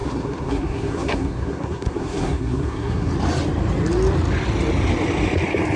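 Low, steady rumble of street traffic and wind on the microphone, with a few faint scrapes of a shovel and rake working fresh asphalt.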